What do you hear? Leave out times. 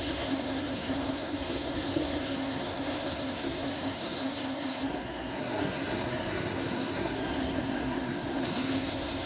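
Grizzly belt sander running, its abrasive belt grinding against a pair of clamped knife-handle scales being sanded as one piece.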